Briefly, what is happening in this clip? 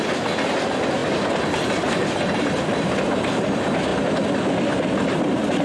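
A freight train of empty steel grain hopper cars rolls past at a grade crossing, its wheels clicking and clacking over the rail joints.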